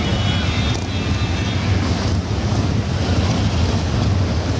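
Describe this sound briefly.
A large group of Harley-Davidson V-twin motorcycles running together at slow parade pace, with a steady low engine drone. Horns sound several times over it.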